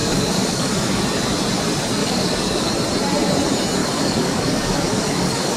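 Steady rushing hiss of background noise, even in level throughout, with no distinct events.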